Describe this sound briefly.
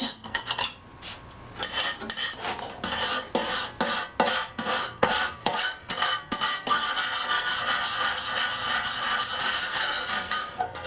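Small toothbrush-style brass wire brush scrubbing a rusty metal kerosene lantern in quick, rhythmic back-and-forth strokes, flaking off rust that a molasses bath has loosened.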